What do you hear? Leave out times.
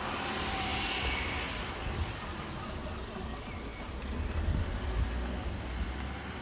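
Road traffic noise.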